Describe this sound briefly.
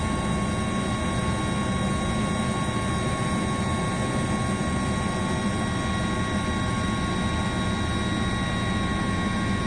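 Cabin noise of an Airbus H155 twin-turbine helicopter in flight, climbing out after takeoff: a loud, steady low drone of rotor and engines with several steady high-pitched whines over it.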